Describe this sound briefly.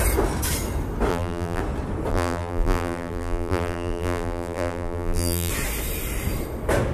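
Passenger train running on the line: a steady rumble from the coach, with wheels clicking over rail joints and passing rushes of hiss.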